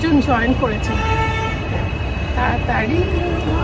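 A vehicle horn sounds once, a steady tone for about a second, over a constant low rumble of street traffic.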